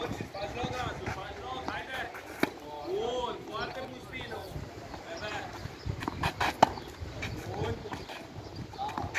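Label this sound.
tennis ball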